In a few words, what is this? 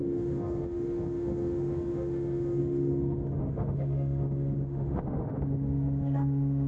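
boat engine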